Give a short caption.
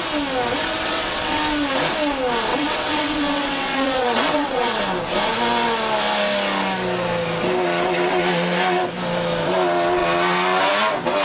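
Naturally aspirated Ford-Cosworth GAA V6 of a Ford Capri RS 3100 touring car at racing speed, heard from inside the cockpit. It starts high and steady, drops through several downshifts with throttle blips under braking, pulls at low revs through a slow corner.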